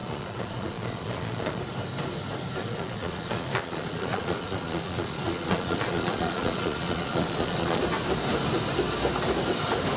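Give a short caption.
Bagnall 0-4-0ST saddle-tank steam locomotive running along the track with steam hissing and its wheels clacking on the rails. It grows louder as it comes close.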